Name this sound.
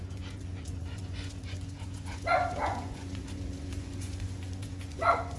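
dog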